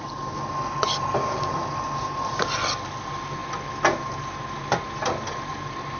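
A metal spoon scraping and clinking against a pan and plates as risotto is spooned out: a handful of scattered short clinks and knocks. A faint steady hum and a thin steady tone run underneath.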